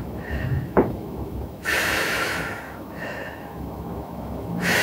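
A woman breathing hard through her mouth from the effort of leg raises: two long breaths out about three seconds apart, with softer breaths between them. A short sharp click comes about a second in.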